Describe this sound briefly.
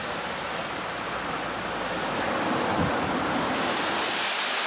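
Steady rushing noise of wind buffeting the microphone, with two faint low thumps.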